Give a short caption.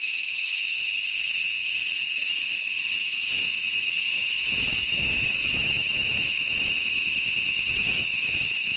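Inferno sound-barrier security alarm sounding a loud, steady, piercing high-pitched tone.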